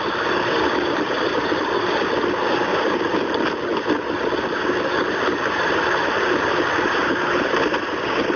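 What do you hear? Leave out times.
Steady rushing jet noise from an Airbus A380's four turbofan engines on final approach, with a faint steady hum underneath.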